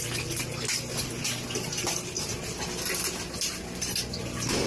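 Footsteps as a person walks, heard as scattered light clicks over a steady low hum, with a brief louder burst of noise near the end.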